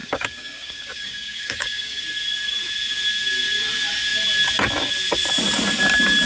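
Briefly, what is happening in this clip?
Long metal screwdriver working the lower screw under a car's steering wheel: a few scattered sharp clicks of the tool on the screw and wheel trim. A steady high-pitched whine runs underneath.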